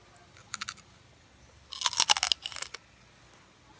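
Teeth biting through crispy lechon (whole roast pig) skin: a few light crackles, then a burst of loud, sharp crunching about two seconds in.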